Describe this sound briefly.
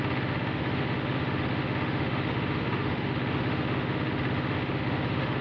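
Engine of an old jeep converted into a mobile sawmill, running fast with a rapid, even chatter.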